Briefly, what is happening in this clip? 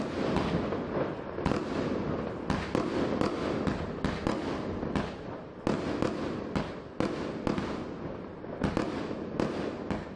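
Pangu Fireworks 'Mad Max' cake, 144 shots of 25 mm tubes, firing in a rapid continuous volley.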